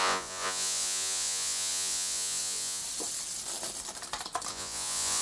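Dried coffee beans rattling and hissing as a wooden shovel pushes through a heap of them: a sharp scrape just after the start, then a steady granular hiss with scattered small ticks.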